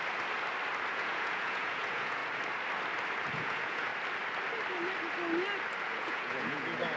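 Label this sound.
applause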